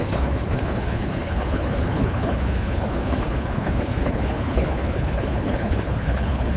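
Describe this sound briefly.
Steady low rumble with an even hiss over it and no distinct events, as heard from inside a stationary car in the rain: the engine idling and rain on the bodywork.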